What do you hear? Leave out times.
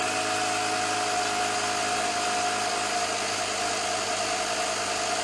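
Audew portable electric tyre inflator running steadily as it pumps a car tyre up to a preset 2.1 bar.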